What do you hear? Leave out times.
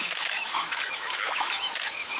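Camera shutters clicking at irregular intervals, several in quick bursts, over outdoor background hiss and animal sounds from African wild dogs attacking a bushbuck.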